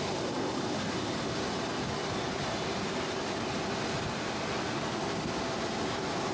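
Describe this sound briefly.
Boeing 757-200 airliner taxiing, its twin jet engines running at a steady low power, heard as an even rushing noise with faint thin whining tones on top.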